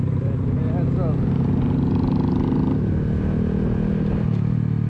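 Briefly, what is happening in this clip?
Honda Grom's small single-cylinder engine running while riding in city traffic, its pitch rising and falling with throttle and gear changes, over steady wind and road rumble.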